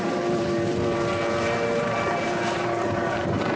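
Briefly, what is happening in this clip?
Kawasaki OH-1 observation helicopter flying overhead in a display pass, its rotor and twin turboshaft engines running steadily, with a whine over the rotor noise.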